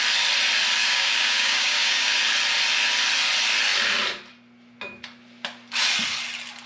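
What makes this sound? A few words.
power tool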